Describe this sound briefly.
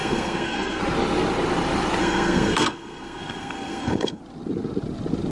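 Wind rumbling on the microphone, broken by several sharp clunks and knocks.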